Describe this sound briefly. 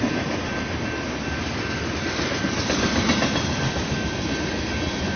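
A BNSF coal train's open-top coal cars roll steadily past, with wheels clattering over the rail joints in a continuous rumble. A thin, steady high-pitched tone runs underneath throughout.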